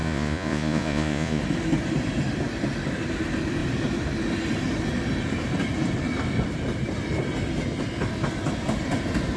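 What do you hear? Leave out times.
Empty coal hopper cars of a freight train rolling past: a steady rumble of steel wheels on the rails, laced with rapid clicking and rattling.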